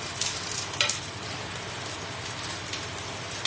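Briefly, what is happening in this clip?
Bánh xèo batter frying in a small oiled pan, a steady sizzling hiss with scattered sharp crackles.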